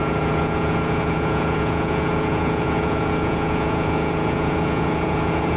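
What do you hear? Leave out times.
Bell OH-13 Sioux helicopter's piston engine and rotor running, heard from inside the cockpit.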